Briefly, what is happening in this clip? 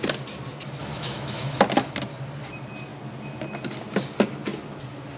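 Ceramic bowls and small dishes clinking and knocking as they are handled and set down.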